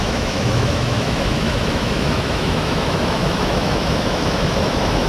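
Artificial rock waterfall pouring into a pool: a steady, even rush of falling and splashing water.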